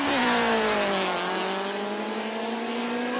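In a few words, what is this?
race car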